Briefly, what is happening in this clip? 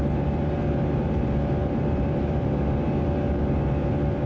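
Jet airliner cabin noise from inside the cabin: the engines' steady drone with several constant whining tones over a low rumble.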